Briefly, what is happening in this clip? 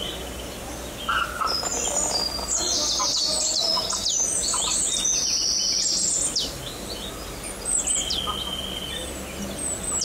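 Wild birds calling: many short high chirps, quick falling sweeps and whistled notes from several birds overlapping, over a faint background hiss.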